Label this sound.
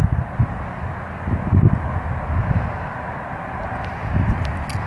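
wind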